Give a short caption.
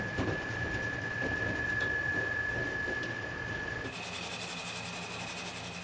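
Rust being rubbed or sanded off a metal dish rack: scratchy abrasive rubbing over a steady high whine.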